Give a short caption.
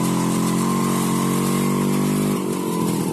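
Motorcycle engine running steadily under way.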